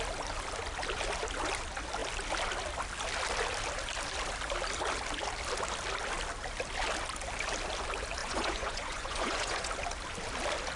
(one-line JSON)
{"title": "Maintenon, France - Guéreau river", "date": "2016-12-29 15:30:00", "description": "The Guéreau river flowing quietly during winter times.", "latitude": "48.59", "longitude": "1.58", "altitude": "99", "timezone": "GMT+1"}